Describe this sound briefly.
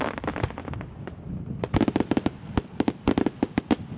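Daytime aerial fireworks: shells bursting overhead in a long series of sharp bangs with a rolling low rumble between them.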